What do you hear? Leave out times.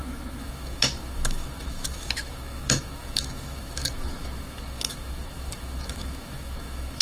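Pick clicking against the pin tumblers of a brass American Lock 1100 series padlock as it is picked.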